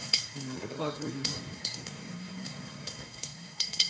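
Seeds for a tempering crackling and popping in hot oil in a small steel pan, with sharp irregular clicks several times a second while a spoon stirs and taps against the steel.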